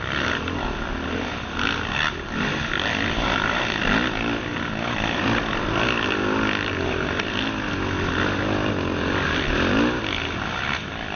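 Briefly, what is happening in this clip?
ATV engine heard from on board the quad, its revs rising and falling again and again under the throttle as it is ridden along a rough trail.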